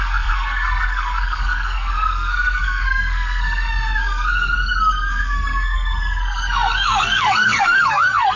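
Several emergency-vehicle sirens, ambulances among them, sounding at once. Slow rising and falling wails are joined about six and a half seconds in by a fast yelp, and the sound gets louder.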